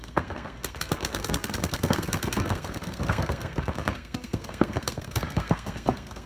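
Paintball markers firing rapid, overlapping strings of shots, growing denser about half a second in.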